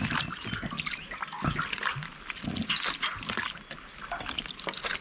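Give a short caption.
Water trickling and splashing in small, irregular splashes and drips.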